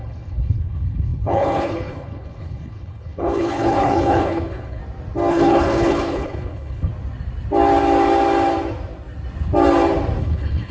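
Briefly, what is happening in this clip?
The multi-note air horn of a Florida East Coast Railway GE ES44C4 locomotive sounds seven blasts, long and short, as it approaches and crosses a grade crossing. The last blast is held longest. After the horn stops.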